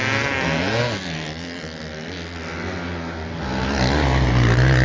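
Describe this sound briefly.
Snowmobile engines running hard, their pitch wavering up and down as they rev. The sound grows louder and fades several times.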